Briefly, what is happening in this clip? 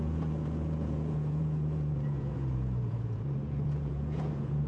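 Car engine pulling the car up parking-garage ramps.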